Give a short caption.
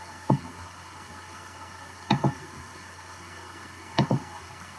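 Computer mouse button clicking: faint, irregular single clicks and quick pairs, about a dozen in all, over a faint steady hiss.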